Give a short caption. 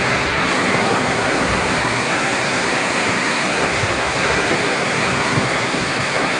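Steady rushing of river water pouring over a wide waterfall and its stepped cascades.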